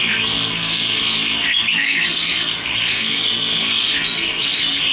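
Caged red-whiskered bulbuls chirping and chattering in a dense, continuous chorus, with a few louder calls about two seconds in.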